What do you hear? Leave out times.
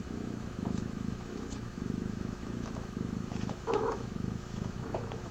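A cat purring softly and steadily.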